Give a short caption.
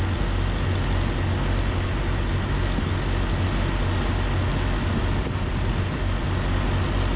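Steady, loud low rumble with an even hiss over it, with no distinct events.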